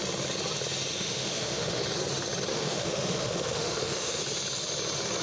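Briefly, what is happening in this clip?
Helicopter running on the ground with its rotor turning, a steady loud engine hiss and whine.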